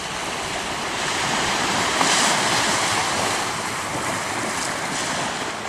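Wind over a choppy, white-capped sea: a steady rushing of waves and wind that cuts off abruptly near the end.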